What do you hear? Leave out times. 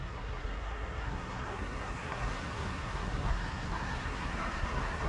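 Vehicle traffic on a snowy city street.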